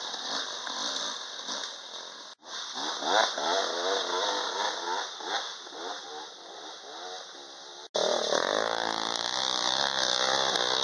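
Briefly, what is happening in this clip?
Dirt bike engines revving up and down with a shifting pitch.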